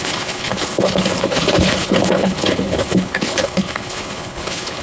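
Hands working a cotton bag and its lining: a run of soft, irregular rustles and light clicks as the fabric is pushed and smoothed, thinning out about four seconds in.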